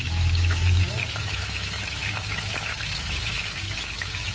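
Whole climbing perch deep-frying in hot oil in a pan, a dense, steady crackle and sizzle of popping oil. The fish are already crisp and close to done.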